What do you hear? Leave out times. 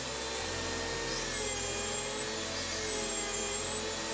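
Dremel rotary tool running at high speed, a small pointed bit cleaning up undercuts in white pine wood.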